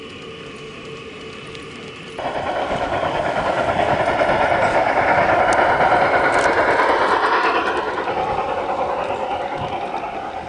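Garden-scale model railway train running on its track. A fainter steady running sound for about three seconds jumps up suddenly to a louder rolling clatter of wheels on rails. It swells as a model steam locomotive with freight wagons passes close by, then fades as the train moves away.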